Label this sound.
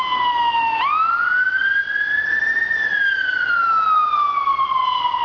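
police siren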